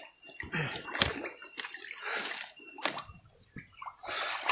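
Lake water splashing and sloshing in uneven bursts as a man wades in the shallows and grips a hooked toman (giant snakehead) at the surface. The splashing gets busier and louder about four seconds in.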